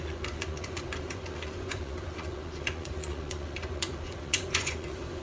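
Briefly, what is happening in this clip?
Scattered light clicks and taps of hands unhooking rings from a CO2 laser's metal cutting head and handling its parts, over a steady low hum.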